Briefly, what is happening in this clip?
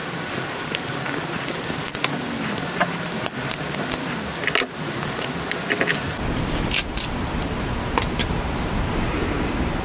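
Irregular sharp metallic clicks and clinks of needle-nose pliers and small metal parts, the ferrule rings and nails from an old billhook's wooden handle, being worked and set down on a wooden workbench.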